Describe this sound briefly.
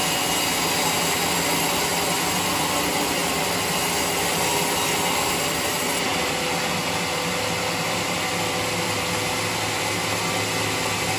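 Band sawmill running steadily, its blade sawing lengthwise through a mahogany log to cut off a slab.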